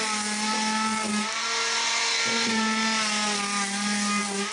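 Angle grinder with an 80-grit flap disc running against a laminated wooden keel, grinding off hardened glue squeeze-out. It gives a steady motor whine whose pitch shifts a little as it is pressed, and it stops just before the end.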